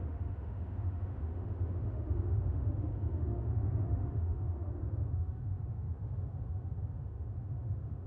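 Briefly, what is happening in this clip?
Boeing 737 jet engines at takeoff power during the takeoff roll: a deep rumble with a rushing roar above it, slowly fading as the jet rolls away and lifts off.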